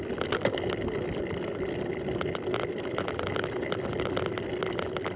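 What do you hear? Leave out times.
Mountain bike rolling over a bumpy grass and dirt track, heard through a camera mounted on the bike: a steady rumble of tyres and riding noise with frequent small clicks and rattles from the bumps.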